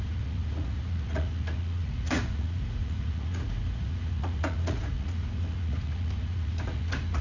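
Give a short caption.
Plastic Lego bricks clicking and knocking as they are handled and fitted.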